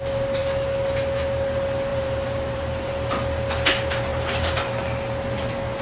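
A steady single-pitch electrical whine over a low, pulsing machine hum, starting abruptly just after the start, with a few faint clicks, the sharpest about three and a half seconds in.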